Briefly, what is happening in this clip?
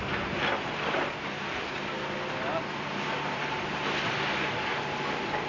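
Demolition excavator working a crushing grab on a brick and concrete building: a steady diesel engine and hydraulic hum with whining tones, broken by scattered sharp cracks and knocks of masonry being broken and falling.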